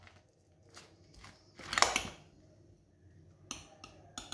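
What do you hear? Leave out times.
A spoon stirring creamy fruit chaat in a glass mixing bowl, knocking and scraping against the glass in irregular sharp clinks, a few of them loud.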